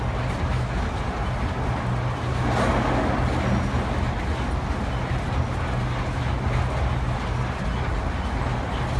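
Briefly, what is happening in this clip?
Otis Hovair air-cushion people-mover tram running along its guideway, heard from inside the car: a steady low hum and rumble.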